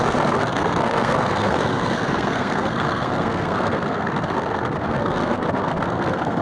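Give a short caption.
Steady rush of wind and road noise from a car driving along at speed, heard from inside the moving car.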